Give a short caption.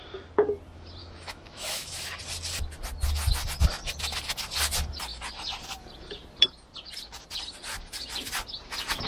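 Small paintbrush scrubbing oil onto a sawmill's roller chains: clusters of short, scratchy brush strokes against the chain links.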